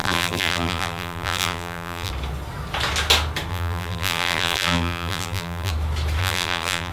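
A few light knocks and clicks, the loudest about four and a half seconds in, over a low hum that runs from about two and a half seconds in to near the end.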